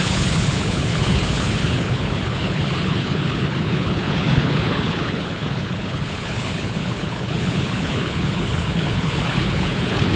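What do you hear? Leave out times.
Ocean surf.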